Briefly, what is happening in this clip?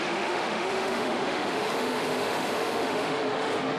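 Monster truck's supercharged V8 engine revving loudly, its pitch climbing and falling in repeated surges as it drives.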